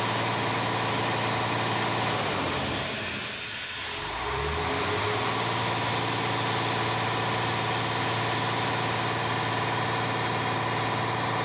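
Mercedes-Benz Axor truck diesel engine held at high revs while parked, eased off for about a second and revved up again, then let fall back near the end. It is being run hard to heat it quickly for a viscous fan clutch test, and the owner suspects the clutch is faulty.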